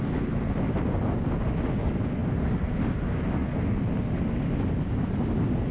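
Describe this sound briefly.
Wind buffeting the microphone of a motorcycle-mounted camera while riding at road speed, with the motorcycle's engine running steadily under the wind.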